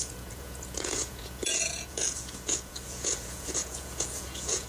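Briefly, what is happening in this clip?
Close-miked mukbang eating: a person chewing a mouthful of fried rice and biting into fried chicken, with many short wet mouth clicks and smacks at an uneven pace.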